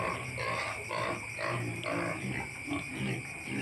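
Young pigs grunting repeatedly, a short grunt about every half second.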